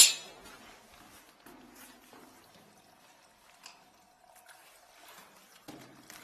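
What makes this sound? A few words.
metal clank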